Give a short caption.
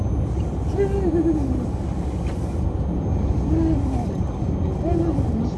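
Steady low rumble of a car driving, heard from inside the cabin, with brief snatches of voices over it.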